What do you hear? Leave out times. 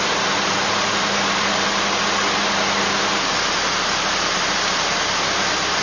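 Steady loud hiss with a low hum underneath.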